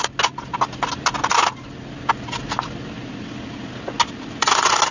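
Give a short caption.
Hammer blows on the dented sheet-steel top section of a 1948 GMC pickup tailgate: hammer-and-dolly straightening, heard as quick runs of ringing metallic strikes in bursts.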